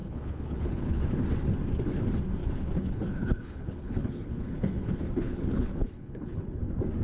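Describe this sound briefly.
Union Pacific diesel-hauled passenger train passing close by, its cars rumbling and rattling unevenly.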